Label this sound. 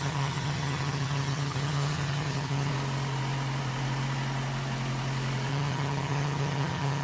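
motorcycle engine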